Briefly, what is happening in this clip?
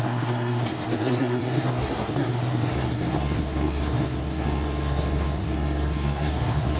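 Lifeboat's inboard diesel engine running, heard inside the enclosed boat. Its low note shifts a few times as the gear lever is moved between ahead, neutral and astern to turn the propeller.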